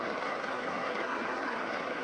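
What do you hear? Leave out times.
Carbureted V8 engine running steadily, its carburetor open with no air cleaner fitted.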